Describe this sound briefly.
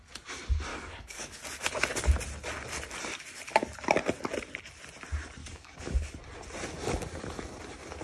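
A dog nosing and rummaging through the pockets and flaps of a plush fabric snuffle mat for hidden treats, the cloth rustling and scuffing in irregular bursts.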